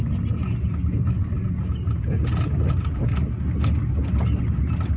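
Car driving along a country road: a steady low rumble of engine and road noise.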